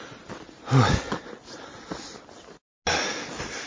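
A hiker breathing hard after a steep, slippery uphill climb, with a short voiced exhale about a second in. The sound cuts out completely for a moment near the end, then comes back.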